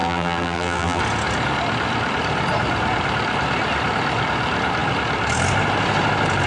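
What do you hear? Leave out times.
Heavy diesel tractor engine running steadily.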